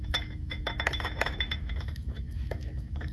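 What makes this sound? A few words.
hand handling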